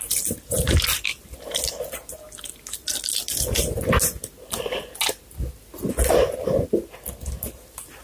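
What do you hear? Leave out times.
Slime being squeezed and kneaded by hand and pressed onto a table: irregular bursts of soft sticky crackles and clicks with short pauses between them.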